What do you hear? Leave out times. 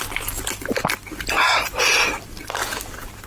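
Close-miked chewing and mouth clicks from someone eating soft beef bone marrow.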